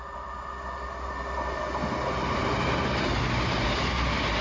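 Avanti Class 221 Super Voyager diesel multiple unit approaching and passing close by, its underfloor diesel engines and wheels on the rails getting steadily louder over the first three seconds, then staying loud as the carriages go by.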